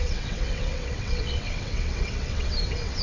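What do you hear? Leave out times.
Estuary ambience.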